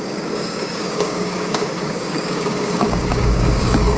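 Electric hand mixer running, its beaters whipping softened butter and confectioner's sugar in a plastic bowl, with a steady buzzing hum and faint ticks of the beaters against the bowl. About three seconds in the sound grows louder and deeper.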